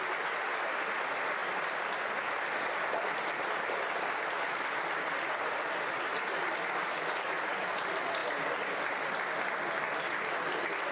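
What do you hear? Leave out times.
Audience applauding steadily: a dense, even clapping that holds at one level throughout.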